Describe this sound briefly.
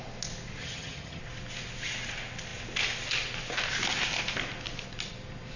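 A woman crying quietly.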